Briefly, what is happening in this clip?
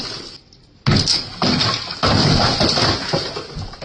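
Mud-and-lath ceiling being broken up from above: sharp blows and the crash and rush of clay fill and wooden laths falling through into the room below, in irregular bursts.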